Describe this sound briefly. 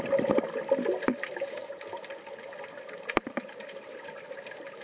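Scuba breathing heard underwater.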